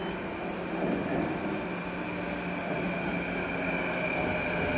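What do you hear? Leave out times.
Canada Line SkyTrain train approaching and pulling in on the elevated guideway.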